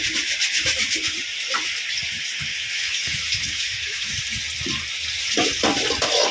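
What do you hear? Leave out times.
Tap water running steadily into a sink while dishes are washed.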